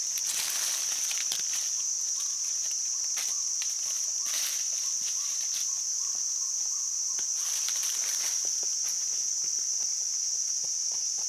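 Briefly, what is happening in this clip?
A loud, steady, high-pitched insect drone from the forest, with irregular footsteps and rustling on a dry, leaf-strewn trail.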